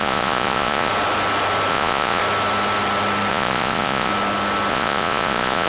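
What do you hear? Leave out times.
Model aircraft's motor and propeller running steadily at constant throttle, picked up very close by the onboard camera: a loud drone with a thin high whine over it.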